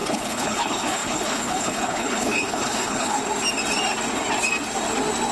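Diesel engine of a crawler bulldozer running under load, with its steel tracks rolling over broken brick and gravel as the blade pushes the rubble.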